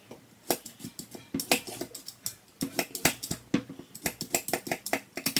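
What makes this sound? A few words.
vegetable peeler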